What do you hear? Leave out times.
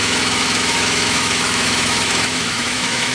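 Small gasoline engine of a rear-tine rototiller running steadily as it works dry, compacted soil.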